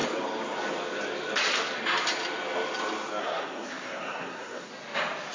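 Gym weight equipment giving one loud, sharp metal clank about one and a half seconds in, with a few lighter clinks around it, over a steady background of voices in a large room.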